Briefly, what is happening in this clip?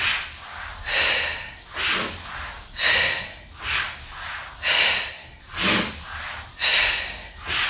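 A woman breathing hard under exertion while holding a plank.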